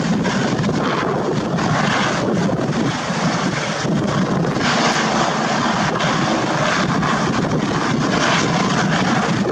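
Helicopter flying low and descending toward a landing: a steady, loud mix of main-rotor noise and turbine engine whine. It grows slightly louder near the end as it comes closer.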